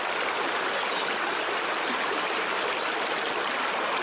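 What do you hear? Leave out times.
Waterfall rushing steadily, an even hiss of falling and splashing water.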